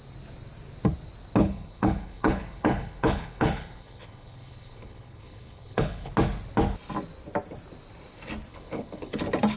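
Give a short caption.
Runs of sharp, quick knocks of a blade and pieces of bamboo striking thick bamboo poles as holes are carved and crosspieces fitted, over a steady high-pitched insect chorus.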